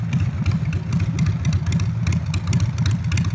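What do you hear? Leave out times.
Custom Harley-Davidson bobber's V-twin engine idling steadily.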